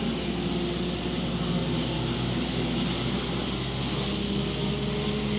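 Several front-wheel-drive dirt-track race cars running at speed around the oval together, their engines making a steady mixed drone. One engine's note creeps up slightly near the end.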